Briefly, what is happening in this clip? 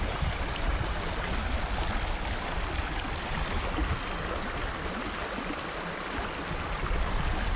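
Sheepscot River water running in a steady rush.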